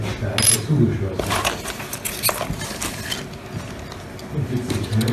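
Small handling noises as small metal parts are taken from a parcel and set down on a wooden table: a brief rustle about a second in and one sharp click midway, with faint voices in the background.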